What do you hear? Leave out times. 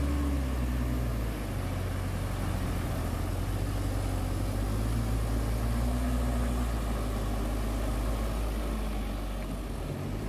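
Diesel engines of a heavily loaded Mitsubishi truck and a JCB backhoe loader pushing it, both running hard as the truck is driven out of deep mud. A steady low drone whose pitch shifts up and down a few times.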